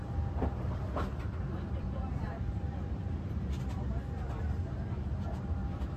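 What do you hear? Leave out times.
Steady low rumble and hiss of airliner boarding noise in the jet bridge and aircraft doorway.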